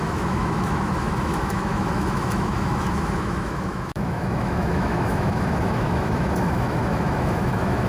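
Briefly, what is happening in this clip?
Steady jet airliner cabin noise from inside an Airbus A380: a constant low roar of engines and airflow.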